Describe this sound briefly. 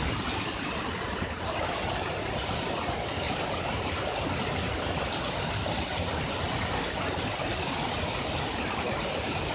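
Steady rush of water from a small waterfall and a rocky mountain stream.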